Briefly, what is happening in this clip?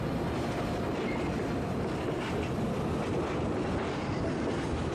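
Freight train's tank cars and gondola wagons rolling past close by: a steady rumble of steel wheels on rail, with clickety-clack over the rail joints.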